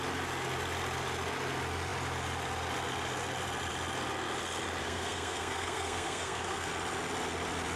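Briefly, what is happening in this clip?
Tractor engine running at a steady speed: an even, unchanging low drone with no revving.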